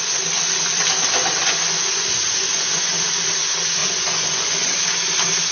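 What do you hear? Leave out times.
Bathroom faucet running steadily into a washbasin holding standing water: an even hiss of splashing water, with a few light knocks and splashes as hands work in the water.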